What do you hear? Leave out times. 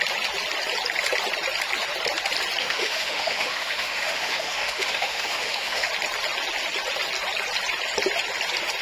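Shallow stream trickling and babbling over rocks, a steady running-water sound.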